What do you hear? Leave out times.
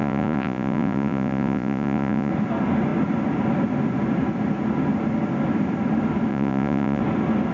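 Cabin noise of a Boeing 777-300ER in flight, heard from a window seat over the wing: a steady roar of rushing air and the GE90 engines, with a set of steady tones over it.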